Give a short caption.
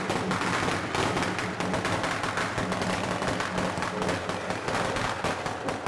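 A long string of firecrackers going off in a rapid, unbroken crackle of bangs, over a low steady hum.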